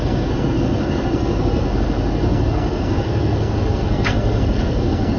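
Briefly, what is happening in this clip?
Steady rush of air blowing across the microphone, fluttering in the low end.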